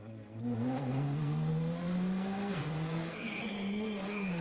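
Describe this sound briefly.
Rally car engines revving hard and climbing through the gears, the pitch rising and dropping at each shift, over several passes.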